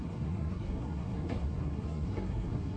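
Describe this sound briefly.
Scattered light knocks and clicks from a wooden cabinet being taken apart by hand.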